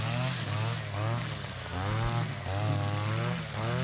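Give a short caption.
Petrol brush cutter with a nylon-line head cutting tall grass.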